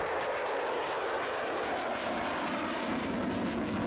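F-16 fighter jet engine passing at an air show, a loud steady rush of jet noise that drops in pitch about halfway through as the jet goes by. It crackles in the second half as the jet pulls away in afterburner.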